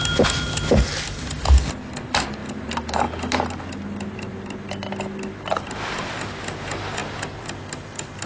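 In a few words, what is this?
alarm clock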